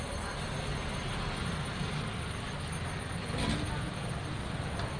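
Steady traffic noise with a low engine rumble, and a brief sharp sound about three and a half seconds in.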